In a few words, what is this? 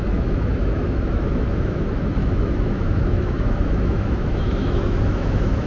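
traffic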